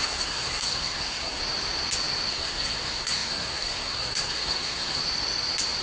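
Rainforest ambience: an insect's steady, high-pitched drone, with sharp single clicks about once every second or so.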